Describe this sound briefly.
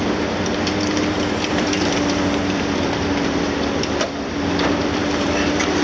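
High-reach demolition excavator (Liebherr 954 with its six-cylinder diesel) running under load with a steady droning tone, while its attachment breaks up concrete at the top of a wall. Crunching, cracking and falling rubble clatter on and off throughout.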